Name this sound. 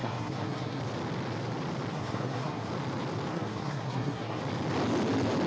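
jet engine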